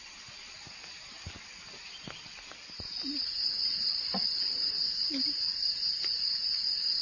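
Crickets and other night insects trilling in a steady high-pitched chorus, faint at first and much louder from about two and a half seconds in. A few light knocks and clicks sound over it.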